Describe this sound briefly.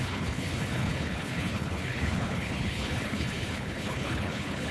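Loaded coal cars of a freight train rolling past: a steady rumble of steel wheels on the rails.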